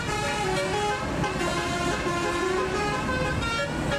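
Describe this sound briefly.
Bus telolet horn playing a rapid tune of quick, stepped notes that jump up and down, over the rumble of bus engines and passing traffic.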